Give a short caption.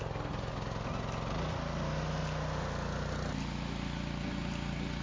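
Gas pressure washer's small single-cylinder engine running steadily.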